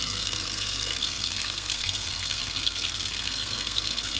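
Kitchen tap running a steady stream of water into a stainless steel sink. Near the end the stream is caught in a plastic measuring jug, and the splashing changes and softens.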